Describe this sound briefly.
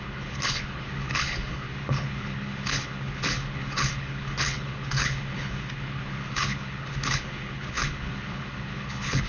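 Chef's knife chopping bell pepper and cabbage on a wooden cutting board. A few scattered knife strikes come first.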